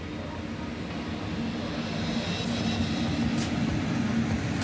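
MÁV class V43 (431) electric locomotive hauling a passenger train past at close range, a steady low hum growing louder as it nears. A couple of sharp clicks come in the second half.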